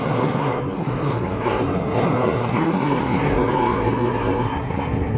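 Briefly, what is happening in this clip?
Boeing 747-400 freighter's four Pratt & Whitney PW4056 turbofans passing low on landing approach.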